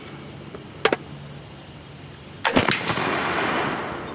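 A 20-gauge Tulle flintlock smoothbore shotgun firing. The lock snaps about a second in, and the main charge goes off about a second and a half later, with a loud report and a long fading echo. The delayed ignition is a flintlock hangfire, which the shooter puts down to humid air slowing the open-pan ignition.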